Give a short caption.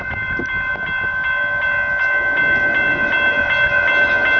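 Railroad crossing warning bells ringing steadily while a train passes over the crossing.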